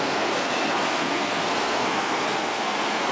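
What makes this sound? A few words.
ocean surf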